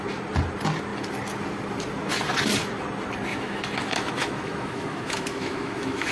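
Lenovo ThinkPad T580 laptop handled on a workbench: a few knocks and clicks of its plastic body, with a louder scrape a little under two and a half seconds in as it is shut and turned over.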